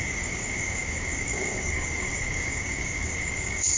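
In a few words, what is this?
insects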